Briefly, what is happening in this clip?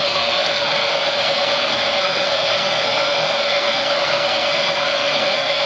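Bridgeport Acu-Rite CNC milling machine running under power: a steady mechanical whine with one strong held tone.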